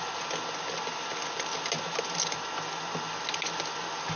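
Plastic lid of a FoodSaver vacuum sealer being shut with one sharp click about two seconds in, amid faint rubbing of a disinfecting wipe over the sealer and a wooden countertop. A couple of lighter taps follow about a second and a half later.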